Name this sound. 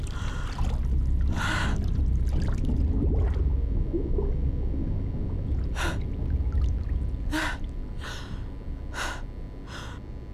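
gasping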